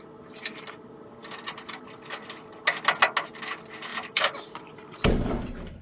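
Sharp metallic clicks and light rattles from a steel door panel and tools being handled, with a quick run of them about three seconds in, then a dull thump about five seconds in that fades away.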